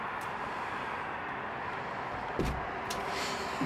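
A hotel room door being unlocked and opened, with a clunk from the lock and door about two and a half seconds in. Steady background noise continues throughout.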